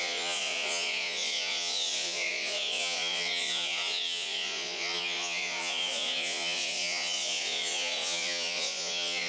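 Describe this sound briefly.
Many caged green-winged saltators (trinca-ferro) singing at once, a dense, unbroken chorus of loud, overlapping whistled phrases, many of them quick falling notes.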